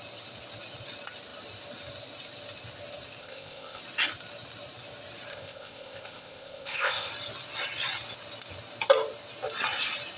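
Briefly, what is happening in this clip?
Diced chicken simmering and sizzling in its own watery juices in an electric skillet: a steady low hiss broken by scattered sharp pops and spits as the liquid cooks off.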